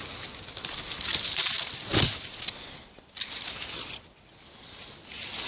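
Hazel leaves and undergrowth rustling in bursts as someone pushes through the bushes, with a single thump a little over one and a half seconds in.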